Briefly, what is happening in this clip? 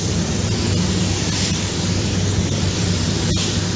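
Gravity-fed paint spray gun spraying base coat, a steady hiss of air and atomised paint with a low hum underneath.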